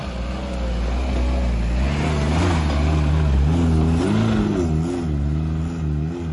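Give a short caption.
Lada Niva 4x4's four-cylinder engine revving hard under load on a steep uphill climb. It grows louder as the car comes close and passes, with the revs rising and dipping.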